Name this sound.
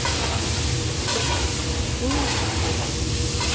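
stir-frying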